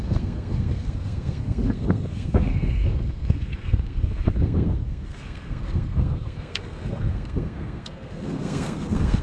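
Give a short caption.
Wind rumbling on a body-worn camera's microphone.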